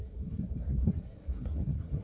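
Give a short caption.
Water lapping and lightly splashing around a small boat, in many small irregular splashes over a steady low rumble.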